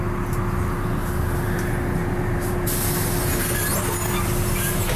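LiAZ-6213.22 articulated city bus under way, heard from inside: a steady engine and road rumble with a constant droning tone. About three seconds in, a hiss starts suddenly, and a single knock sounds near the end.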